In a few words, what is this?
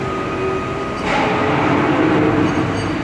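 machinery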